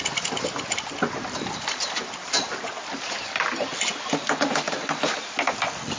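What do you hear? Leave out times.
A caught fish thrashing on the fibreglass deck of a small fishing boat: scattered taps.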